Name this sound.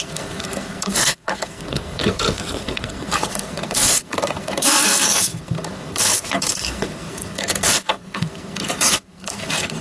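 impact driver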